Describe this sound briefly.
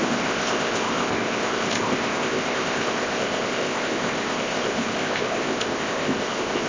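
Steady rush of a rocky stream, with a few single sharp clicks scattered through.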